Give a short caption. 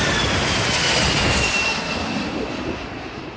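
Jet airliner passing overhead on its landing approach.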